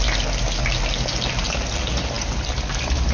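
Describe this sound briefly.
Shrimp lollipops deep-frying in hot oil in a wok: a steady, dense crackle and sizzle of bubbling oil.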